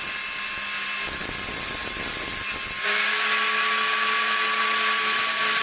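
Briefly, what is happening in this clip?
Electric power tool motor running at speed, with louder stretches where it bears into the work.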